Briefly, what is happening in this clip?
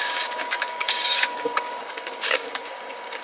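A small cordless electric screwdriver whirring in short spells as it drives screws into particleboard furniture panels, between knocks and clatter of the wooden boards being handled and set in place.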